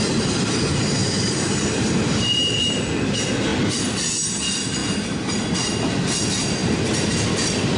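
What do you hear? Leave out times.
Freight train of intermodal cars carrying trailers and containers rolling past on a curve: steady rumble and clatter of wheels on rail.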